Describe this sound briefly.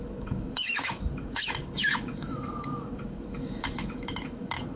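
Hand scraping and rubbing on the plastic front of a Kyoritsu TK-90A analog meter while its pointer setting is adjusted.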